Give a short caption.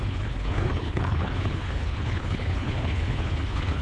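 Strong wind buffeting the camera microphone of a Zanella ZR200 200cc motorcycle riding at speed in a cross wind.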